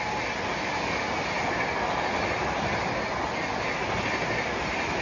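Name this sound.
passenger train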